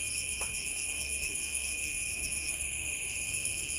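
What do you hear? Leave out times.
Night insect chorus: crickets trilling steadily at several high pitches, one of them pulsing rapidly.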